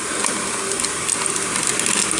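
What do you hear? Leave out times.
Scattered small clicks and ticks of a Terraegis transforming robot figure's hard plastic parts being handled and pried apart at their joints.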